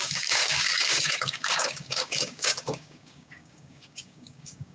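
Crinkling and tearing of a foil hockey card pack wrapper for about three seconds, followed by a few light clicks as the cards are flipped through by hand.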